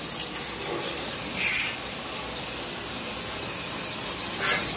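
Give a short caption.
Pressure-washer water jet hissing steadily as it sprays the ice-covered finned evaporator coil of a freezer, washing off the built-up ice.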